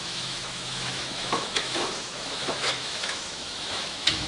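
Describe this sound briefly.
Felt float rubbed over fresh finishing plaster, a soft rasping scrub as the wall is felted smooth. A few sharp knocks break in.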